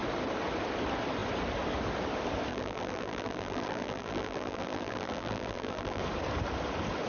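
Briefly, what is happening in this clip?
A shallow, fast stream rushing over stones, a steady sound of running water.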